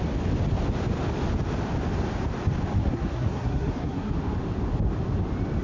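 Wind buffeting the microphone over the wash of ocean surf: a steady, dense rushing noise, heaviest in the low end.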